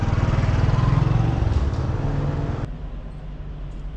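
Motor scooter engine running as it passes close by, loudest about a second or so in and easing off. It cuts off abruptly just before the end, leaving a quieter low steady hum.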